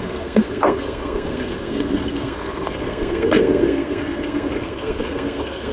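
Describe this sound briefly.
A large knife cutting into a raw lamb carcass, and the carcass being handled and turned on a wooden board.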